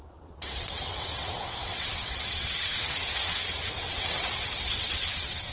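A steady rushing hiss over a low rumble that starts abruptly about half a second in.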